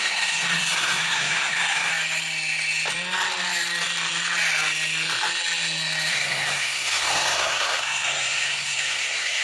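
Cordless die grinder running a carbide burr, grinding out a hole in a solid steel bar: a steady high motor whine over a hiss of cutting. The motor speed dips briefly a few times as the burr bites.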